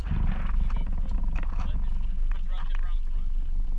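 Loud, steady low rumble of wind and boat noise on a small open skiff in choppy water, with muffled voices over it.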